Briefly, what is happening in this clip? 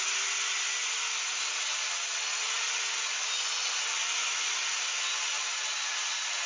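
Wooden sled parts and a square being handled on a workbench, with scattered knocks and rubs.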